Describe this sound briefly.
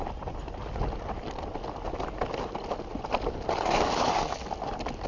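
Mountain bike riding over a rough, rocky trail: tyres crunching over stones and the bike rattling, with a steady rumble and a stream of small knocks, and a couple of sharper knocks late on.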